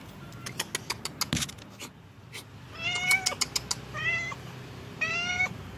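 Orange tabby mother cat meowing three times in short calls, the first the longest, as if calling her owner to follow her to her kittens. A quick run of clicks and taps comes before the meows.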